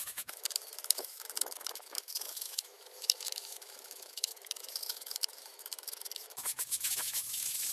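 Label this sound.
scrubbing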